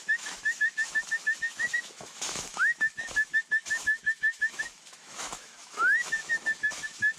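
A dog handler whistling to call in his hounds: three runs, each a rising swoop followed by a string of quick short pips, about five a second.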